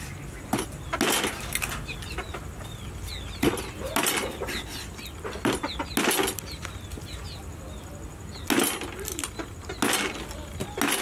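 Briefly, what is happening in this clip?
Cleaver chopping pork bones on a wooden chopping block.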